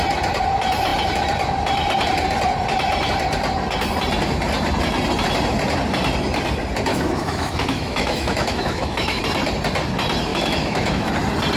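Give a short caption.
Freight cars of a Canadian Pacific mixed freight train rolling past at speed, a steady rumble with wheels clacking over the rail joints.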